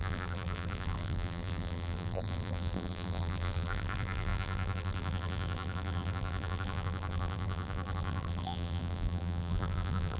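A dog panting in spells of a few seconds each, over a steady low rumble.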